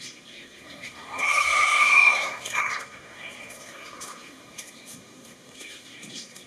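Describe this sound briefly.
Puppies play-fighting, with scattered small squeaks and scuffles.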